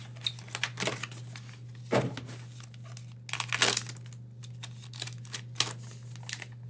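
Crinkling and rustling of a Gold Rush trading-card pack pouch and its cardboard box being handled, in irregular short crackles.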